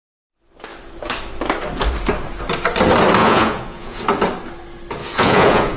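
Upright freezer's drawer being pulled open and pushed shut, with sliding rushes, clicks and knocks of handling as a phone is lifted out, over a faint steady hum. A sharp knock near the end.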